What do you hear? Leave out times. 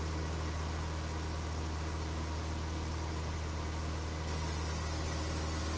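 Single-engine light aircraft's piston engine and propeller in flight, a steady low drone heard from inside the cockpit.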